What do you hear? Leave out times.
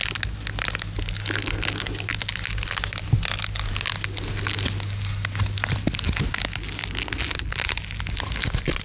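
Small pieces of broken glass in clear plastic, crackling and clicking irregularly as they are flexed and rubbed between fingers close to the microphones.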